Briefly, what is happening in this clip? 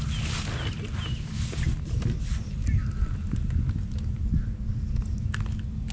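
Bass being landed by hand from a kayak: scattered small clicks and knocks of handling over a steady low rumble.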